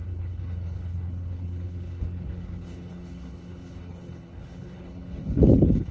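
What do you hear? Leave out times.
A motor vehicle engine idling steadily as a low, even rumble.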